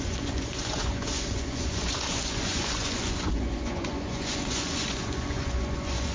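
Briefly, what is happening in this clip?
Rustling, crinkling and scattered knocks as someone climbs into a dumpster full of clear plastic bags and handles them.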